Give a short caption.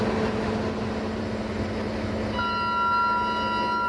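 Train running, heard from a carriage window: steady rumble and rattle of wheels on the track with a low engine drone.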